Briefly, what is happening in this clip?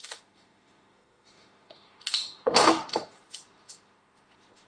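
Paper and tape being handled while a thin rolled paper tube is made: scattered soft rustles and clicks.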